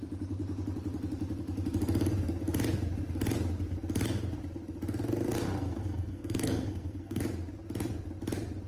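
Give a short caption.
Suzuki DR-Z125's single-cylinder four-stroke engine running with no muffler, just the bare header pipe. It idles steadily.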